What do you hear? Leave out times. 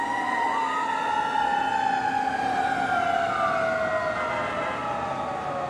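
Fire engine responding with a Q mechanical siren wailing and air horns blasting again and again. The siren's pitch rises and falls in long glides.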